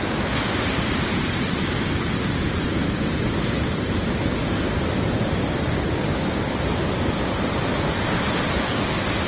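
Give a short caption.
Pacific Ocean surf breaking and washing up a sand and pebble beach, a steady rush of waves.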